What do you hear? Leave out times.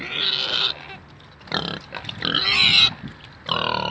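Mangalica pigs grunting.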